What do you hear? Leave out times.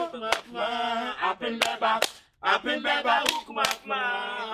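A group of people singing loudly with long held notes, together with sharp, irregular hand claps.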